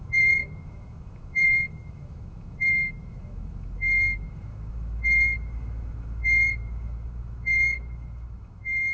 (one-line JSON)
{"title": "Lithuania, Sudeikiai, pontoon footbridge", "date": "2012-07-31 13:40:00", "description": "swinging-singing pontoon footbridge", "latitude": "55.58", "longitude": "25.71", "altitude": "141", "timezone": "Europe/Vilnius"}